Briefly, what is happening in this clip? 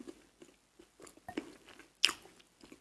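Wet crunch: a block of Akhtube chalk coated in a paste of pink Astana clay and water is bitten and chewed close to the microphone.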